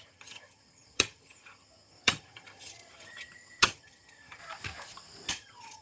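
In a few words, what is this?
knife chopping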